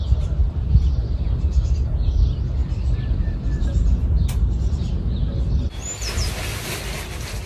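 Garden ambience: a low rumble of wind on the microphone for about six seconds, then, after a sudden change, a steady hiss with a few short, high bird chirps.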